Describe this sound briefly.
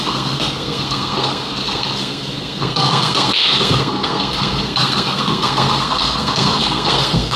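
A soccer ball dribbled with bare feet on a tiled floor.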